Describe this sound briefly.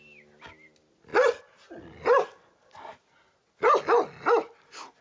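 Gaddi dogs, large Himalayan sheepdogs, barking in irregular bursts of deep barks, several in quick succession at times, with quieter low growling between the bursts.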